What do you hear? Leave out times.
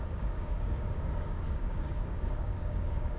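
Cabin noise inside a regional passenger train running at speed: a steady low rumble from the running gear on the track, with a faint steady hum above it.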